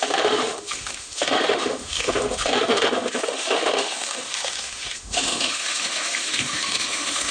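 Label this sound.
water tap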